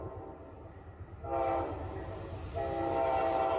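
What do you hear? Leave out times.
Amtrak P42 diesel locomotive's air horn sounding the grade-crossing signal.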